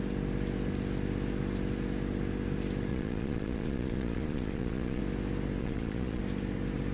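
Boat engine running steadily at a constant speed, an even low drone.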